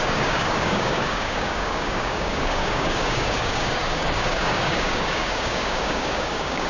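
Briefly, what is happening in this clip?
Ocean surf washing on a rocky shore.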